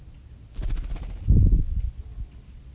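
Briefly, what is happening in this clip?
Insects chirping steadily in a high, evenly pulsing trill over a low hum.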